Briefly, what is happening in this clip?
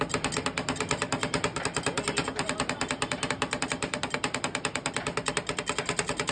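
Two steel spatulas chopping guava pieces on the metal cold plate of a rolled-ice-cream counter.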